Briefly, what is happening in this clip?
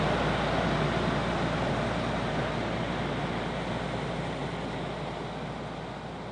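Camper van's rooftop air conditioner switched on and running: a steady rush of blowing air over a low motor hum, gradually fading away.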